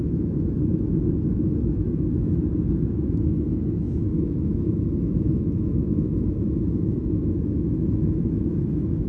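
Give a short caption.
Steady, deep cabin noise inside a Boeing 737 jet airliner climbing after takeoff: the engines and airflow heard from a window seat over the wing, even and unchanging throughout.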